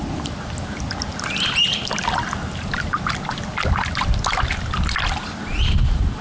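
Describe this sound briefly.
Shallow pond water splashing and sloshing around a hand holding a large bass at the bank as the fish is let go.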